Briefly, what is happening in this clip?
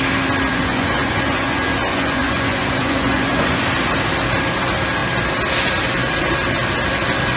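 Krauss-Maffei 1760-ton injection molding machine running: a loud, steady machine noise with a steady high tone and a lower hum that fades in and out.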